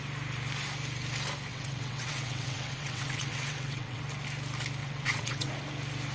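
A wooden spatula stirring razor clams in their shells in a wok: scattered clacks and scrapes of shells and spatula against the pan, with a few sharper knocks about five seconds in, over a steady low hum.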